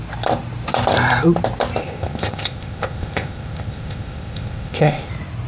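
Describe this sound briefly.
Scattered light metallic clicks and clinks as a four-barrel carburetor is handled and set back down onto its intake manifold.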